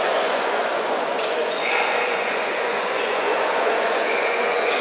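Steady crowd chatter filling a large hall, with a few short high-pitched tones rising above it about one and a half seconds in, around two seconds in, and again near the end.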